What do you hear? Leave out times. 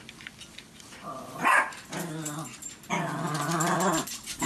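A female dog barking in short, sharp barks.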